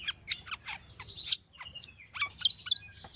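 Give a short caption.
Asian glossy starling singing. A few scattered sharp whistles and a buzzy call come first.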